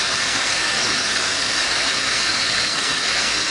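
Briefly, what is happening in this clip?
Peugeot 205 GTi four-cylinder fuel-injected engine idling steadily in the engine bay. It is running quite rough on its first run after being swapped into the car, before being tuned up.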